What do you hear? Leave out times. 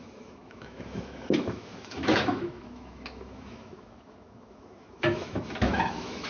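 Built-in stainless-steel oven door being opened and shut.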